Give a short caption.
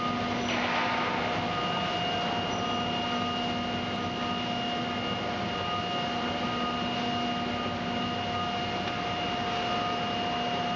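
Orange Mud Hog 10 cubic foot paddle mixer running, its paddles churning a batch of epoxy polymer concrete. A steady motor drone carries a constant high whine over it.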